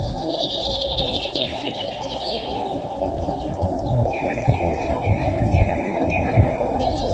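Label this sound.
bird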